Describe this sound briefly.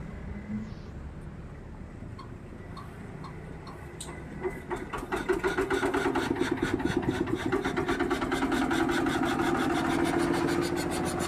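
Yanmar TF155 single-cylinder diesel engine being started.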